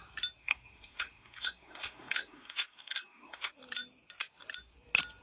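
Silver-plated Zippo lighter's hinged lid flipped open and snapped shut over and over, a sharp metallic clink with a bright ring two to three times a second, about fifteen in all.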